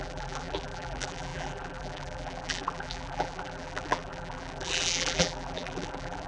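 Room tone: a steady low hum with scattered small clicks and a short hiss about five seconds in.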